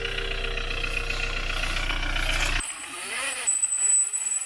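VW T3 Syncro van's TDI turbo-diesel engine running steadily as the van drives off-road. The sound cuts off suddenly a little under three seconds in, leaving a much quieter stretch.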